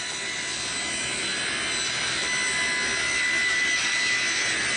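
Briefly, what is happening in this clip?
Table saw running and cutting through a strip of wood, a steady high whine under the sound of the cut.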